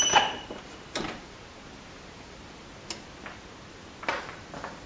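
Oven door shutting with a metallic clank and a brief ringing tone right at the start. After it come a few scattered light knocks and clicks as a metal baking sheet is carried and set down on the counter.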